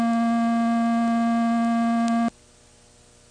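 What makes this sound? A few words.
mains hum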